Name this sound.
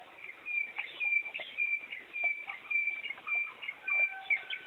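bird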